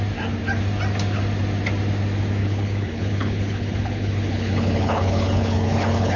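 Tracked excavator's diesel engine running steadily close by, getting a little louder about four and a half seconds in, with a few short sharp clicks over it.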